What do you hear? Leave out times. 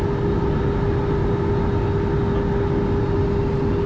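Steady airliner cabin noise from a window seat over the wing of an Airbus A320-family jet in flight.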